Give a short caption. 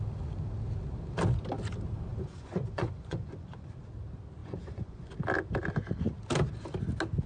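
A BMW 1/3 Series plastic air filter box, stuck in place, being wrenched loose and pulled out by hand: a run of plastic clicks and rattles with several sharp knocks, over a low steady rumble.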